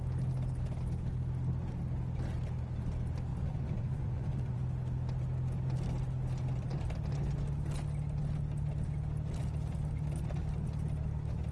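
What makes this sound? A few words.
car engine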